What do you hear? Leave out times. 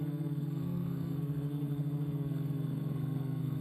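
Multicopter's electric motors and propellers buzzing in a steady, loud drone, heard from a camera mounted on the craft itself.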